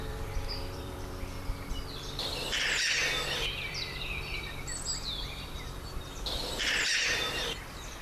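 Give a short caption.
Small birds chirping and twittering.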